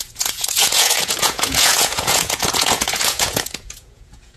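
A foil Pokémon TCG booster pack wrapper being crinkled and torn open by hand: a dense crackle that dies away near the end.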